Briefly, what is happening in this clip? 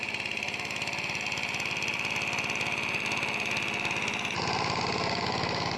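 Engine of a Motor Sich MB-9E walk-behind tractor running steadily under load as it pulls a spike harrow across tilled soil. Its level and tone jump abruptly several times.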